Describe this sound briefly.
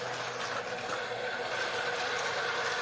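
Small electric motor of a toy train locomotive running steadily along plastic track, a continuous whine with wheel clatter. A few short high beeps sound over it now and then.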